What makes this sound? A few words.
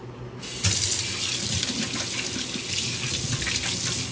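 faucet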